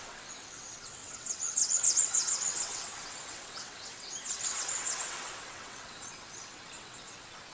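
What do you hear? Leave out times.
Small birds chirping and trilling in quick repeated phrases over a steady background hiss.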